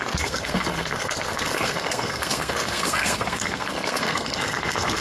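Pot of spicy rockfish stew boiling over a wood fire, bubbling with many small irregular pops.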